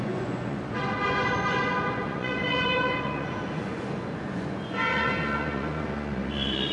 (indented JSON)
{
  "title": "Domtex building, Hamra, Lebanon - Beirut Apartment walk",
  "date": "2004-03-11 12:10:00",
  "description": "walking through empty apartment, car horns. Binaural recording, DPA mics",
  "latitude": "33.90",
  "longitude": "35.48",
  "altitude": "67",
  "timezone": "Asia/Beirut"
}